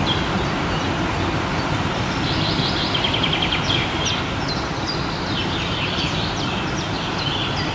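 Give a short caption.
Shallow river flowing over stones with a steady rush, while birds call over it in repeated bursts of quick trills and chirps.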